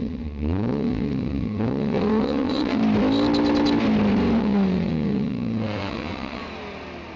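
A car engine is free-revved, heard right at its twin-tip exhaust. There is a quick blip at the start, then a long rev that climbs to a peak about three and a half seconds in and falls back toward idle.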